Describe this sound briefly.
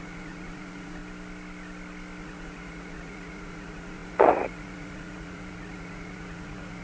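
Open Apollo radio communications loop between transmissions.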